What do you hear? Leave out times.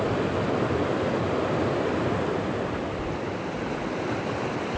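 Small stream rushing over rocks, close to the microphone.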